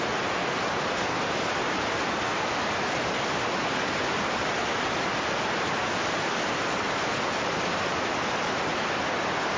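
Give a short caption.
Steady rushing wind noise on the microphone of a camera mounted on a moving motorcycle, with no clear engine note.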